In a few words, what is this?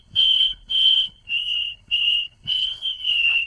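whistling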